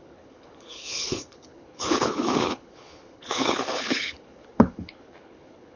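Kelp-noodle (cheonsachae) 'glass noodles' in mala broth slurped into the mouth in three loud slurps, each under a second long, followed by a sharp click of the lips about five seconds in.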